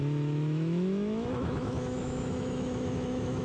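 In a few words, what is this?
engine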